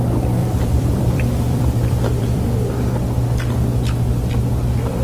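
A person biting into and chewing crispy, flour-battered fried salt-roasted pork ribs: scattered short crunches over a steady low hum.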